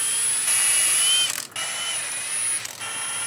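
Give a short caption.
Cordless electric ratchet whirring in short runs as it loosens the transmission pan bolts.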